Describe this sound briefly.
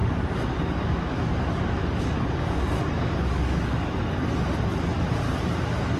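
Steady low background noise with a few faint, brief taps scattered through it.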